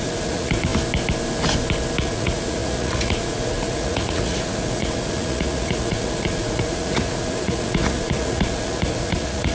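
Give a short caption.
Stylus tip tapping and clicking on a tablet's glass screen during handwriting.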